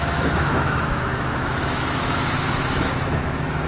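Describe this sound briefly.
Trailer-mounted concrete pump and transit mixer running steadily at a constant engine pitch while concrete is fed into the pump's hopper and pumped.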